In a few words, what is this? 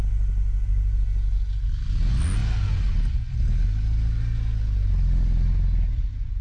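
car engine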